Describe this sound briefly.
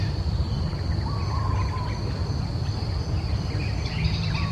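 Steady high-pitched drone of insects such as crickets or cicadas.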